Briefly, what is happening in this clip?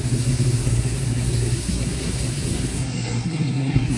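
Steady low motor hum with a constant pitch.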